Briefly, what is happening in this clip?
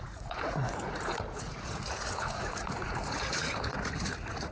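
Water sloshing, with rustling and scattered sharp clicks as gear is handled close by.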